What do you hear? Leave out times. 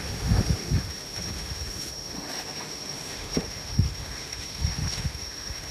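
An insect, cricket-like, trilling steadily at one high pitch, with a few soft low thumps scattered through.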